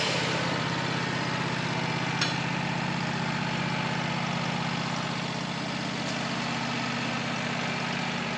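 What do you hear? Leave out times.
Sawmill's engine running steadily.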